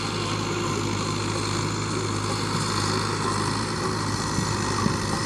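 Fiat 640 tractor's diesel engine running steadily under load, pulling a 16-disc harrow through sand.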